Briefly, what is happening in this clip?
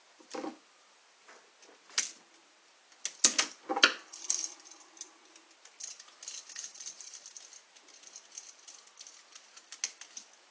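Hand work with a screwdriver on an electrical wall outlet: scattered small metal clicks, scrapes and rattles as the screws are turned and the outlet and wires are handled.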